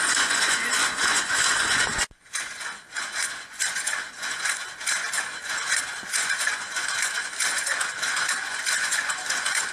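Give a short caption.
Shuttle power looms weaving wool blankets, a dense, regular mechanical clatter of shuttles and beaters.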